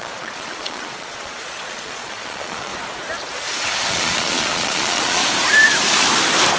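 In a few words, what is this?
sea waves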